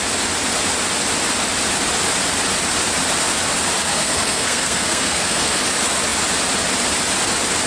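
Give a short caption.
Waterfall.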